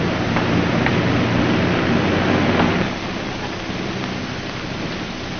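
Steady drone of an airliner's engines and airflow in flight, with a low hum underneath. It drops to a lower level about two and a half seconds in.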